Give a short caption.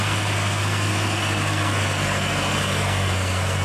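Heavy diesel trucks pulling up a steep grade, with a loud, steady low engine drone under load.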